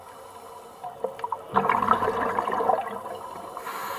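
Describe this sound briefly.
Scuba regulator breathing underwater: a thin hiss on each inhale.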